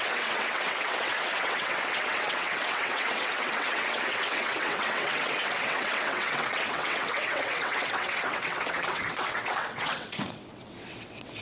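Audience applauding with dense, steady clapping that dies away about nine and a half seconds in, leaving a few scattered claps.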